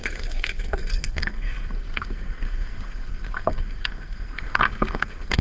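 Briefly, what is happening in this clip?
Underwater sound picked up through a waterproof action-camera housing: a constant crackle of fine clicks.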